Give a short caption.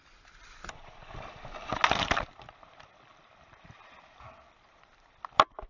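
A bottlenose dolphin leaping over a sea kayak.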